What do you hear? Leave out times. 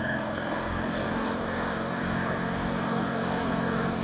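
Homemade bandsaw mill's Kohler engine running steadily as the band blade saws along a log.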